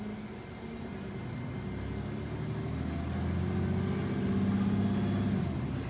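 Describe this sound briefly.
Onboard a 2009 Nova Bus LFS city bus under way.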